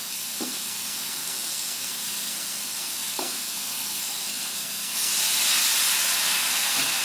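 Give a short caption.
Clams and vegetables frying in a wok over a gas burner: a steady sizzle.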